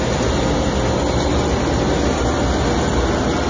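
Running rooftop air-conditioning equipment: a steady machine noise, a low hum under an even rush of moving air, with a faint steady whine.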